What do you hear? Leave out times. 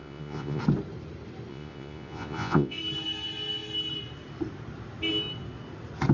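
Raw green mangoes chopped into pieces on a wooden board with a long knife.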